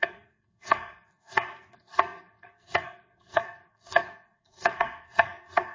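Chef's knife dicing peeled potatoes on a wooden cutting board: a regular run of sharp chops of the blade against the wood, a little under two a second, coming faster near the end.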